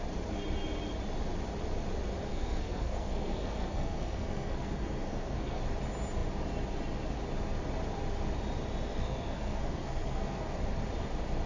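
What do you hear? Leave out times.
Steady low rumble of idling traffic heard from inside a stationary car, with a few faint, brief tones now and then.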